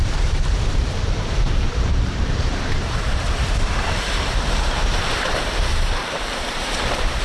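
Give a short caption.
Ocean waves breaking and surf rushing at an inlet, with strong wind buffeting the microphone as a steady low rumble. There are a few brief louder splashes along the way.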